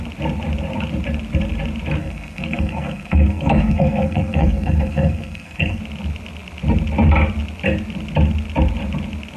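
Metal fork clicking and scraping against a plate as it tosses sauce-coated chicken wings and hot Cheetos, in irregular strokes with the loudest clatter about three and a half seconds in, over a low steady hum.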